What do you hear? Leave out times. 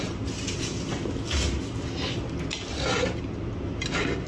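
A plastic cake knife cutting into a glazed mousse cake, with irregular clicks and scrapes as it knocks and drags against the cake's plastic tray.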